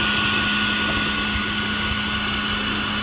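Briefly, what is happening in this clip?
Cooling fans of a Prusa i3 3D printer whirring steadily, with a low electrical hum and a faint thin whine underneath.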